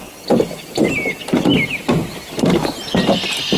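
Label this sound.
blackbird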